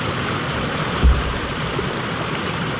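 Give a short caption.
River water rushing steadily over a shallow riffle.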